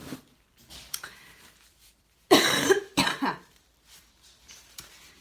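A woman with a cold coughing twice about halfway through, the first cough louder and longer than the second.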